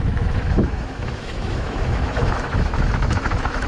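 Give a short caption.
Wind buffeting the microphone over the rumble of mountain bike tyres rolling down a dirt trail, with a few light knocks and rattles from the bike.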